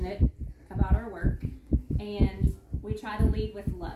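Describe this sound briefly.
A woman speaking in a small room, with repeated short low thumps under her voice.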